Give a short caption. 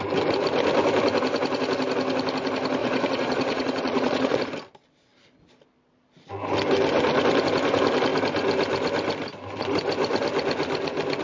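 Domestic sewing machine doing free-motion embroidery through paper.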